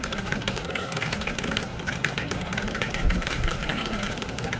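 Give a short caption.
Fast touch-typing at about 129 words per minute on a Ducky Mini 60% mechanical keyboard with Cherry MX Brown switches in a solid aluminium case: a faint, continuous rapid patter of key clicks, with a few duller knocks.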